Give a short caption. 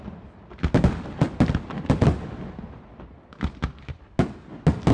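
Aerial firework shells bursting with loud, echoing bangs.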